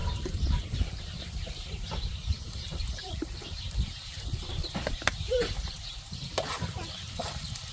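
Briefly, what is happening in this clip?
Food sizzling in a frying pan over an open wood fire.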